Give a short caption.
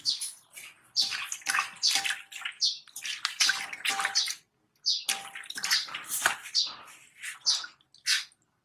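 Water splashing and sloshing in a stainless steel basin as a baby monkey is dipped and washed by hand, in many irregular splashes with short pauses.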